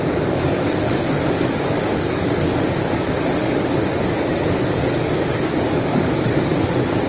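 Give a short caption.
Steady, even rushing noise like running river water, starting abruptly a moment in and holding unchanged throughout.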